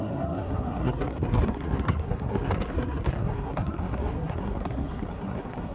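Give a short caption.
Freefall wind rushing over the camera microphone during a tandem skydive, a loud steady buffeting.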